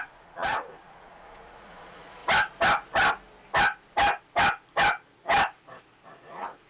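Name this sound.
dog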